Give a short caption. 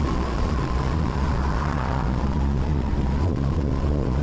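Car driving along a highway.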